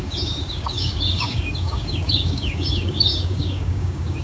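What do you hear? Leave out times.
Backyard chickens clucking, over many short, high bird chirps throughout.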